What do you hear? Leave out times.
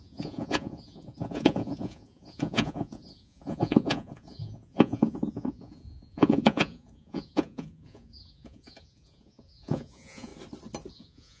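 Irregular metal clinks and knocks as a rear upper control arm and its bolts are handled and fitted into a Honda Accord's rear suspension by hand.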